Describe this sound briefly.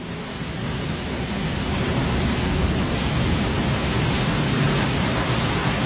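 Ocean surf breaking on a sandy beach.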